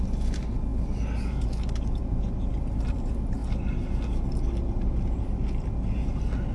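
A person chewing a mouthful of steak biscuit, with soft, irregular mouth noises. Under it runs a steady low hum inside a car.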